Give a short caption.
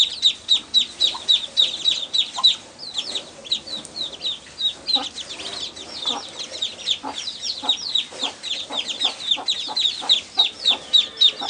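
A brood of Muscovy ducklings peeping.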